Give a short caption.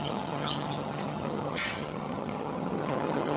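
Scania CN94UA OmniCity articulated city bus heard from inside while driving: steady diesel engine and road noise.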